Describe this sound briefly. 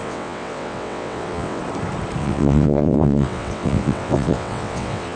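Wind buffeting the microphone outdoors.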